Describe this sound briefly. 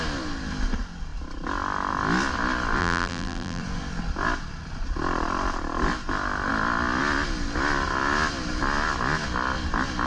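Dirt bike engine revving up and falling off again and again as the throttle is worked, with frequent clattering as the bike goes over rocks.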